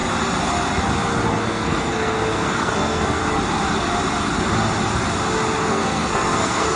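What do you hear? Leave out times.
Tube firework spraying a jet of sparks, a loud steady roaring rush that runs unbroken.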